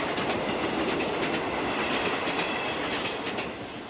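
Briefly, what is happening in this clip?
Train passing a station.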